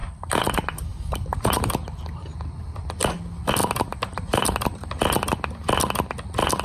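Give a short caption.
Yin Yan 2.47 cc model diesel engine being hand-flicked by its propeller to start it.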